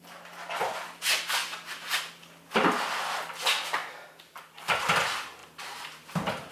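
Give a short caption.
Heavy metal engine block being rocked and dragged across a concrete floor, scraping and knocking in several separate bouts.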